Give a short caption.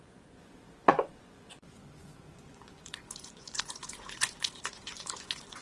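Wire balloon whisk beating softened butter and vanilla extract in a glass mixing bowl: a quick, irregular run of clicks and squishes as the wires hit the bowl and work through the butter.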